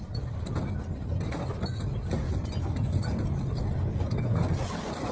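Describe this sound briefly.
Double-shaft shredder tearing apart an electrical appliance's plastic and sheet-metal casing, circuit boards and small motor: a heavy, steady machine rumble under constant cracking and crunching of breaking material.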